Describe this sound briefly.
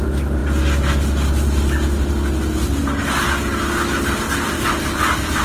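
Grout being rubbed and scrubbed by hand over a mosaic of broken tile, a steady scratchy rubbing.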